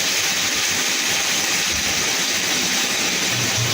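Steady hiss of the mutton kosha masala sizzling and bubbling in a hot kadai with water just added.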